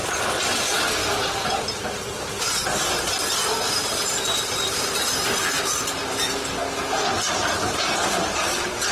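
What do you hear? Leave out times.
Doosan hydraulic excavator demolishing a concrete building: the bucket crunches and breaks masonry, with continuous metallic clanking and clattering of falling debris over the running machine.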